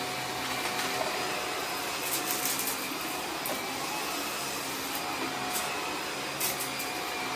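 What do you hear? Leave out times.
Vacuum cleaner running steadily over carpet with a faint whine. Scattered crackles and rattles come as it sucks up confetti.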